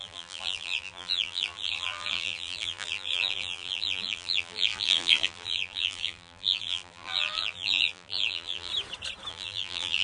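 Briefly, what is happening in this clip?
Domestic chicks peeping.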